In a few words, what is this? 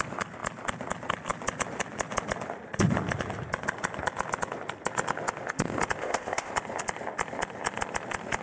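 fireworks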